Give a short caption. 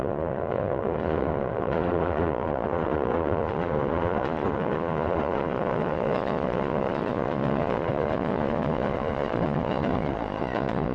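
JR Kyushu 787 series electric express train crossing a steel girder bridge: a loud, steady rumble of wheels on the steel span, with many sharp wheel clicks over the rail joints.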